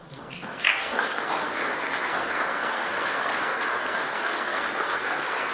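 Small audience applauding, breaking out suddenly about a third of half a second in and building to steady clapping within a couple of seconds.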